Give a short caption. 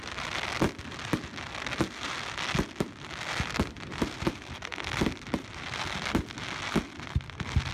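Fireworks display.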